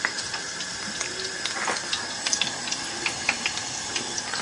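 Battered chicken pakora deep-frying in a pan of hot oil: a faint sizzle with many scattered small pops and crackles.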